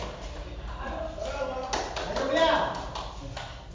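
Table tennis ball clicking sharply off paddles and table a few times in a short rally in a hard-walled hall. People's voices call out from about a second in.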